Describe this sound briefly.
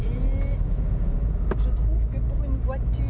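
Inside a moving Mini Countryman: a loud, steady low rumble of engine and road noise fills the cabin.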